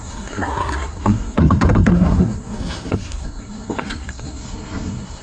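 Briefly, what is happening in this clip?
Kayak paddling: paddle blades splashing through the water and the paddle now and then knocking against the plastic kayak.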